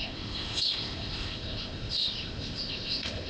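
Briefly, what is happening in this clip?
A bird chirping.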